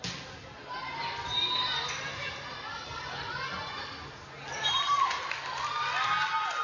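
Volleyball rally in a gymnasium: a sharp smack of the ball being struck about half a second in, followed by players' high-pitched calls and shouts that grow loudest in the last few seconds as the point ends, with scattered short ball and shoe sounds.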